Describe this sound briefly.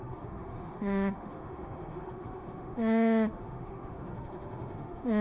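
A llama calling: five short calls on one steady pitch.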